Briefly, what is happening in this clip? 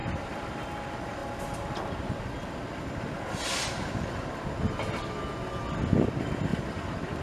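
Diesel locomotive running steadily as it is slowly turned on a turntable.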